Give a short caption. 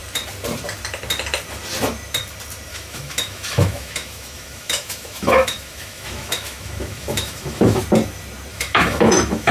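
Kitchen utensil clinking and knocking against a mixing bowl as food is stirred and mixed by hand.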